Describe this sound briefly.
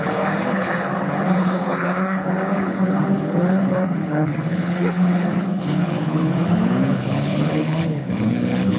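Several race car engines revving up and down as they accelerate and slow around the track, their pitches rising and falling and overlapping.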